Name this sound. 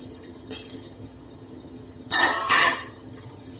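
spoon on dish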